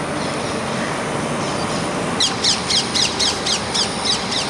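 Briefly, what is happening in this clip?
Outdoor background noise.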